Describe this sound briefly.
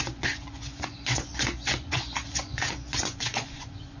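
A deck of oracle cards being shuffled by hand.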